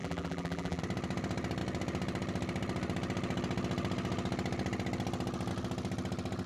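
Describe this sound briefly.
Wooden motorboat's engine running steadily under way, a loud even drone that does not change.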